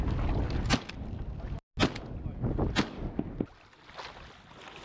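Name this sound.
shotgun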